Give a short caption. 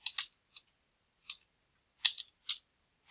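About eight short, sharp computer keyboard keystrokes in uneven groups, typing a division into a calculator, with silence between them.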